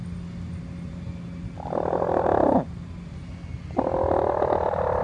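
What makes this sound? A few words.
chicken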